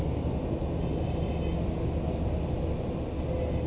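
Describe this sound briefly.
Steady low rumble and hum of a passenger train.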